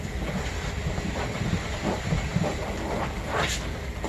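A cloth towel rubbing soapy water off a vinyl snowmobile seat: repeated soft scuffing strokes, with a sharper swish about three and a half seconds in.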